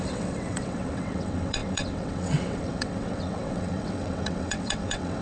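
Light clinks of utensils against plates and dishes as food is plated: two about one and a half seconds in and a quick run of three near the end, over a faint low hum.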